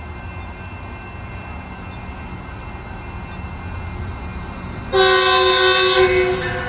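Metrolink commuter train approaching with a low rumble that slowly grows louder, then a loud blast of its horn about five seconds in, lasting about a second before carrying on more softly.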